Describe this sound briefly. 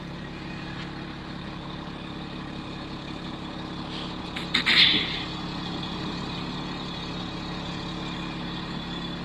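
2001 Harney Coach Renegade motor home's engine running steadily at a distance.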